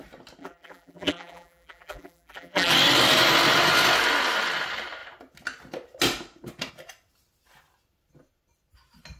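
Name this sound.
food chopper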